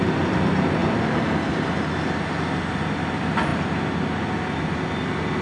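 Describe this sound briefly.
Asphalt paver's diesel engine running steadily while laying asphalt.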